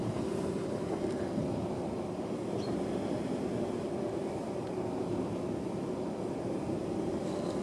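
Steady low drone of a vehicle's engine and tyres as it drives slowly along a rural track.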